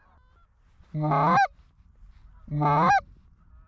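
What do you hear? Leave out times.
Canada goose call blown by hand: a quick run of clucks and honks.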